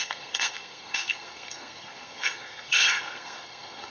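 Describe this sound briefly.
Hairbrush strokes through a reborn doll's rooted hair: several short, soft swishing rustles spaced irregularly.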